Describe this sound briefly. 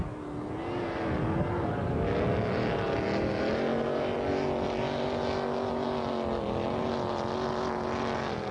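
Supercharged racing powerboat engines running hard, the note rising and falling as the boats pass.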